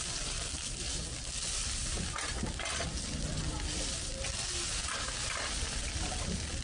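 Sorghum hotteok frying in oil on a flat steel griddle, sizzling steadily, with a handful of sharp metal clinks as the stainless steel dome lids are lifted and set down.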